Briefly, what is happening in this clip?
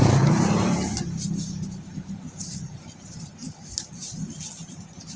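A motor vehicle engine running.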